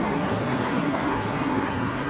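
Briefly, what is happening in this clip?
Steady road traffic noise from cars passing on a busy multi-lane street.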